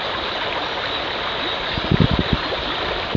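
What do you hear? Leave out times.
Steady rush and trickle of creek water heard with the camera submerged in the stream.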